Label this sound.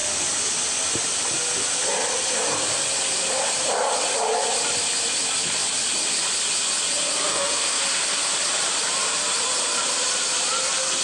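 water splash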